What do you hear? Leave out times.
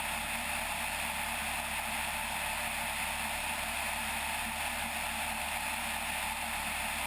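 Light aircraft's engine and propeller running steadily in level flight, an even drone that does not change.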